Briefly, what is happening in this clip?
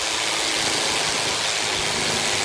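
Electric jigsaw running with a sanding attachment in place of the blade, the reciprocating sanding stick rubbing against the edge of a wooden block.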